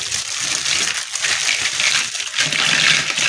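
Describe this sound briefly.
Clear plastic bag crinkling and rustling as it is handled and opened, with hard pink plastic toy pieces rattling inside.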